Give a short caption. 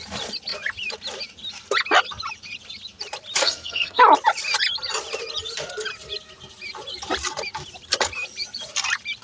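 Grey francolin chicks peeping and an adult francolin clucking as they forage together on the ground: a scattered run of short calls, a few of them louder than the rest.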